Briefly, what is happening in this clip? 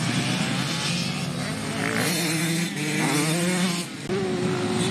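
Motocross bike engines revving on the track, the pitch climbing and dropping several times.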